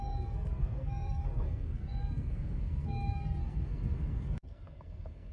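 Car driving on a mountain road, heard from inside the cabin: steady low engine and road rumble, with a high beeping tone sounding four times in the first four seconds. About four and a half seconds in, the sound drops suddenly to a quieter rumble.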